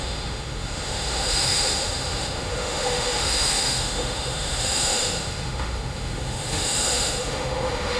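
Violin bowed so lightly that the bow's airy hiss dominates, in slow repeated swells over a faint held tone.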